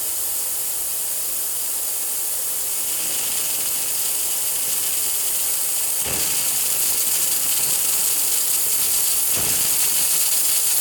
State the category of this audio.
Sound effects > Objects / House appliances